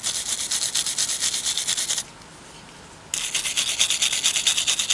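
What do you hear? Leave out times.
A small steel-bristle brush with brass-coloured bristles scrubbing rapidly back and forth in the stamped lettering of a pocket knife's metal bolster: a quick, high-pitched scratching.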